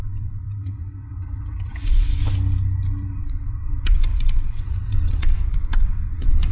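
Typing on a computer keyboard: quick key clicks that start about two seconds in and come thick and fast over the last few seconds.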